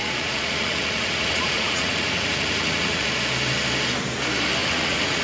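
XCMG truck crane's diesel engine running steadily under a lift, with a steady high hiss over it that drops out briefly about four seconds in.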